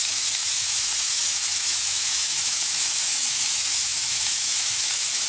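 Burger patties frying on the hot steel plate of a 17-inch Blackstone propane griddle, giving a steady sizzle with a faint low hum underneath.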